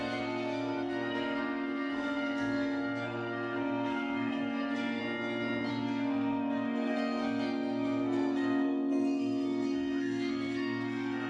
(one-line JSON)
{"title": "Bruxelles, Belgique - Brussels carillon", "date": "2011-12-24 15:10:00", "description": "Gilles Lerouge, playing at the Brussels carillon on the Christmas Day. He's a player coming from Saint-Amand les Eaux in France.\nBig thanks to Pierre Capelle and Thibaut Boudart welcoming me in the tower.", "latitude": "50.85", "longitude": "4.36", "altitude": "50", "timezone": "Europe/Brussels"}